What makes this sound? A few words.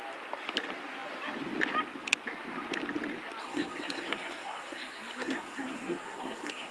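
voices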